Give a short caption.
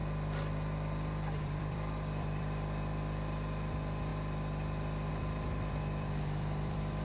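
Garden tractor engine running steadily under load while pulling a single-bottom plow through turf.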